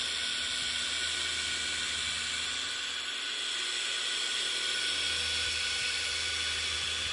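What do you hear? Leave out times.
Corded electric car polisher running steadily with its pad on a car's painted hood, buffing an all-in-one polish into the paint. It makes a constant motor whine whose low hum swells and eases slightly at times.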